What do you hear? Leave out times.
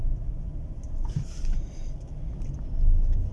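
A 2015 Chevrolet Tahoe's V8 engine pulling gently in first gear, heard from inside the cabin as a steady low rumble with the revs slowly rising, while its automatic transmission is road-tested for normal shifting after a fresh fluid change.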